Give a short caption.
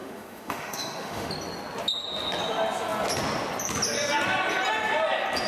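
Basketball bouncing on a hardwood gym floor during play, with many voices of players and spectators, echoing in a large gymnasium.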